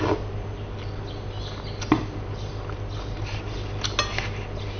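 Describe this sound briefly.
Metal spoon and fork clinking and scraping against a ceramic plate in scattered, irregular strikes, with noodles being slurped and chewed between them.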